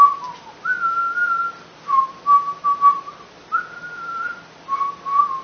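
A man whistling a tune in single clear notes: runs of short lower notes alternating with two longer, higher notes held for about a second each.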